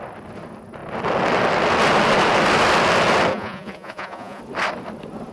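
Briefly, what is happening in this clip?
Strong wind rushing and buffeting over a handheld action camera's microphone as a tandem paraglider flies.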